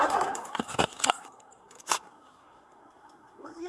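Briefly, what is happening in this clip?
Gunfire in a police shootout, picked up by an officer's body-worn camera.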